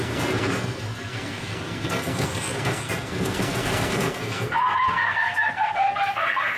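Dark-ride car rumbling and rattling along its track. About five seconds in, a high-pitched voice effect from the haunted house starts up over the ride noise, its pitch wavering and falling.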